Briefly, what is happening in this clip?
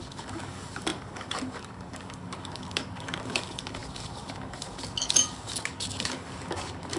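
Scattered light clicks and taps of plastic as hands handle the underside and side brush of an upturned Roborock robot vacuum.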